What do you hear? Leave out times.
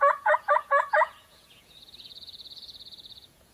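Turkey call blown by a hunter.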